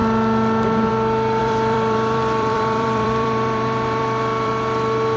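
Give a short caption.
Wood-sawdust pallet hot press machine running with a steady hum of several tones.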